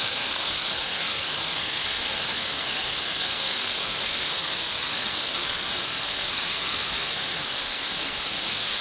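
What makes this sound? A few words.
air drill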